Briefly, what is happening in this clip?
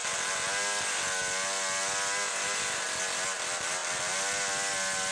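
Petrol chainsaw running hard while cutting into a tree stump, its engine speed rising and falling over and over as the chain bites and eases in the wood.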